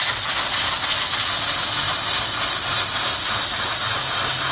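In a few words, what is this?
pressure cooker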